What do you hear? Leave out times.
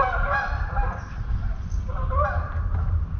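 A flock of wild geese honking in repeated bursts of overlapping calls.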